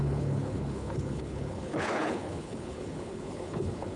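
Two sudden loud rushing noises about two seconds apart, each fading off, the first over a low steady hum.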